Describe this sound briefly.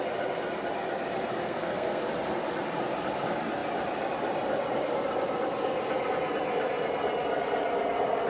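An O gauge model freight train led by an MTH Alco RS-3 diesel locomotive running along three-rail track: the steady whir of the motor and the clatter of wheels over the rails.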